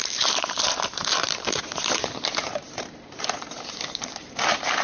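Wrapper of a Topps Gypsy Queen baseball card pack crinkling and tearing as it is pulled open by hand. It is loudest in the first two seconds, with a shorter crinkle near the end.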